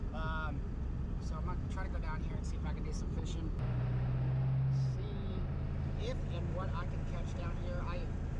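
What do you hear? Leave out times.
Vehicle engine and road noise heard inside the cab while driving: a loud, steady low drone.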